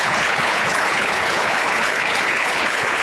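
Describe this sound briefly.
A room of senators applauding: steady clapping by many hands.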